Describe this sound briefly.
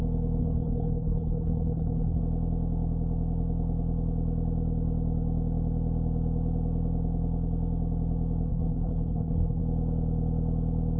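An engine running steadily at a constant speed, a continuous hum of several fixed pitches.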